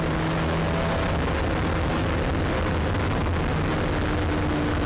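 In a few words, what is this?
car engine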